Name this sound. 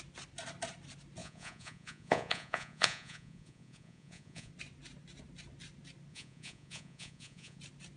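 paintbrush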